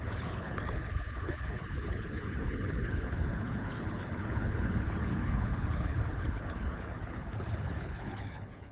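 Golf cart driving, with wind rushing over the microphone; a short knock sounds near the end.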